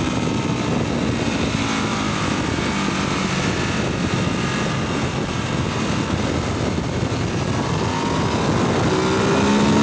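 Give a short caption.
Bimota DB7's Ducati 1098 L-twin engine accelerating hard, heard onboard.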